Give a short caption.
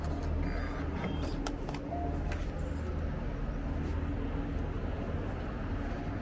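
Steady low hum of idling diesel multiple-unit trains in the station.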